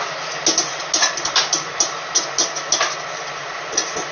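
Enoki mushrooms being pulled apart by hand and dropped into a clay nabe pot: a run of irregular light clicks and rustles.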